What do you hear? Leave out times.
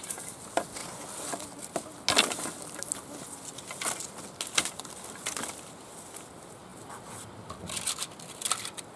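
Dry branches and twigs being handled and dropped on a pine-needle forest floor: scattered cracks, clicks and rustles.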